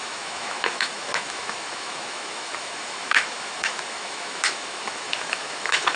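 Scattered small clicks and wet ticks, about eight of them, as chunky onion ponzu sauce is spooned over sliced roast beef on a plate.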